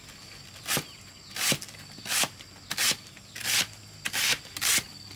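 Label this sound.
knocking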